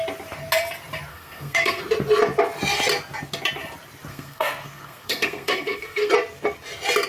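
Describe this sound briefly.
A flat steel spatula scraping and knocking against the inside of an aluminium pressure cooker while fried onions are lifted out of the hot oil.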